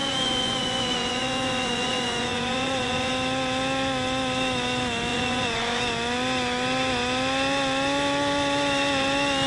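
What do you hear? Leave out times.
Parrot Disco drone's electric motor and rear pusher propeller buzzing steadily in flight.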